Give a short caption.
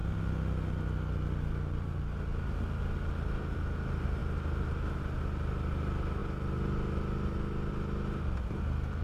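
2019 Triumph Speed Twin's 1200 cc parallel-twin engine running through a Nuke slip-on exhaust while the bike accelerates.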